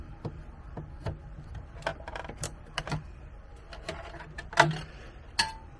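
Irregular light clicks and knocks of a screwdriver and metal parts being handled at an RV electrical distribution panel, with two sharper knocks near the end.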